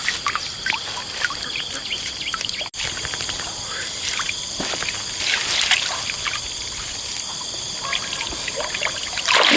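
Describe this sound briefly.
Lake water splashing, sloshing and trickling as a triangular fishing net is worked through it.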